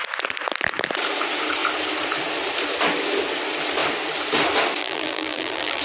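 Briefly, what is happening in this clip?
Heavy rain pouring down, with drops striking close by as a dense crackle.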